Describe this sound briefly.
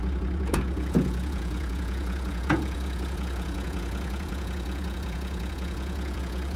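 Nissan TD42 4.2-litre straight-six diesel idling steadily with an even low rumble. A few sharp clicks and knocks sound over it.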